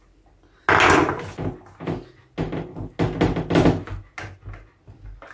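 A sharp knock about half a second in, then a run of lighter knocks and clatters as sliced vegetables are moved about and set down on a metal baking tray by hand.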